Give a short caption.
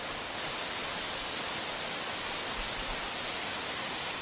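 Waterfall pouring.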